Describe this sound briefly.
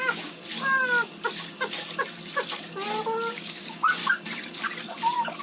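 Water splashing and lapping in a small pool, with many short, high chirping calls over it throughout.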